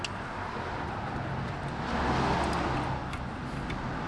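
A motor vehicle engine running nearby, a steady low hum that grows louder about two seconds in and eases off again. A few light clicks come from a plastic electrical connector being handled.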